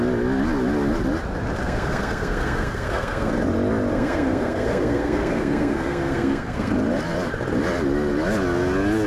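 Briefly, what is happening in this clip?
Dirt bike engine heard from on board, revving up and dropping back again and again as the rider accelerates and eases off along the track, over steady wind and rolling noise.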